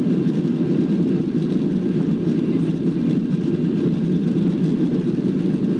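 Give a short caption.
Steady low rumble of a Boeing 737-700's CFM56-7B jet engines and airframe heard inside the passenger cabin while the airliner taxis onto the runway, with no change in engine power.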